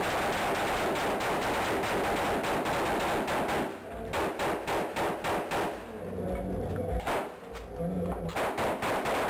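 Rapid gunfire from several guns firing at once, the shots running together for about four seconds, then slower separate shots, a short pause, and another dense stretch that tapers off near the end.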